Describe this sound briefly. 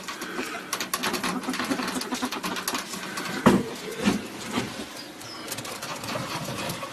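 A ferret moving about a shelf and a cardboard box: a busy, irregular patter of light scratches, taps and rustles.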